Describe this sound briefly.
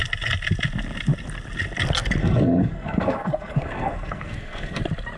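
Underwater noise picked up by a freediver's camera.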